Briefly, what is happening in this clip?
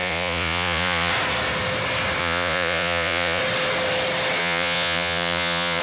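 Airbus A400M's four turboprop engines with their eight-bladed propellers running on landing.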